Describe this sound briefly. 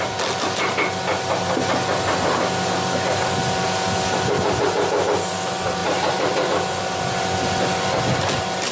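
Cordless Makita drill/driver driving screws into wood in repeated short runs, heard as clusters of rapid clicks and knocks, over a steady hum.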